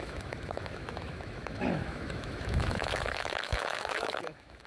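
Heavy hurricane rain pouring down, with sharp ticks of drops striking close by. It swells louder about two and a half seconds in, then drops away suddenly near the end.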